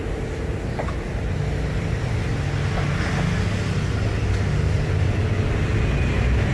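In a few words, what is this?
hand tools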